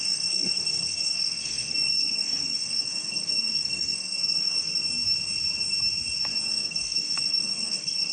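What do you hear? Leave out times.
Steady, loud, high-pitched chorus of insects in the forest, several shrill tones held without a break.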